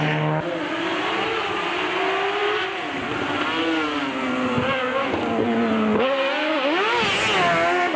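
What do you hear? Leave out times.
A competition car's engine revving up and down as the car weaves through an autoslalom cone course.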